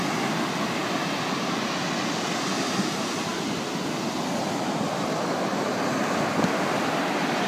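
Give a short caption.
Ocean surf breaking and washing up the beach: a steady rushing that grows gradually louder.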